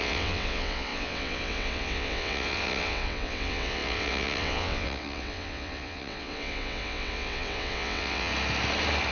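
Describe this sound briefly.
A motor vehicle's engine running over a heavy low rumble, its pitch rising and falling several times.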